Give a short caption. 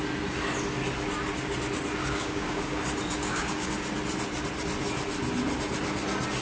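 Pink coloured pencil rubbing back and forth on drawing paper as an area is coloured in: a faint, steady scratching, over a low steady hum.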